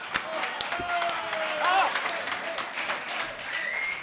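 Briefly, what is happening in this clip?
Audience clapping: many quick hand claps through the whole stretch, with a few voices calling out among them.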